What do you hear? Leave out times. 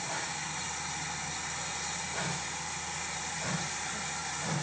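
GWR 5700 class pannier tank locomotive 4612.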